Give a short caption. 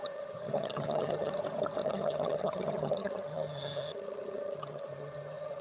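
Scuba diver's exhaled bubbles from the regulator, heard underwater through the camera housing.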